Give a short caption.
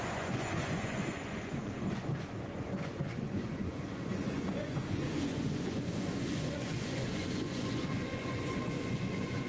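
A train running past on the rails, its wheels clattering over the track, a continuous loud rumble.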